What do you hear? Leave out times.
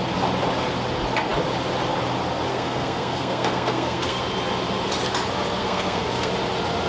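Steady hum of kitchen ventilation in a commercial kitchen, with scattered light clicks and clatter of utensils.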